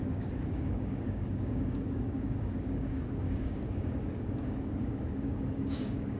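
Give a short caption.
City bus running, heard from inside the cabin: a steady low rumble of engine and road noise.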